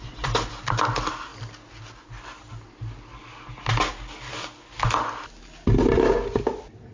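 Kitchen knife cutting through whole apples and striking a wooden cutting board: a few separate sharp crunching cuts. About five and a half seconds in there is a louder, longer clatter.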